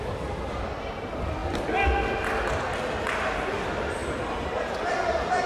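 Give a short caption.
Echoing sports-hall din of indistinct voices and calls, with a few sudden thuds.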